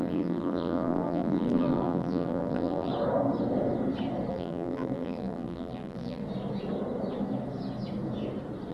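Steady low rumble of a jet aircraft flying high overhead, with small birds chirping in short falling notes a few times a second.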